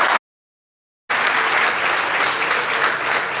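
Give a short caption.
Audience applauding.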